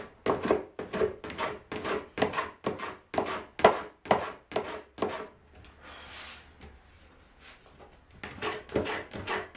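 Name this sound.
hand plane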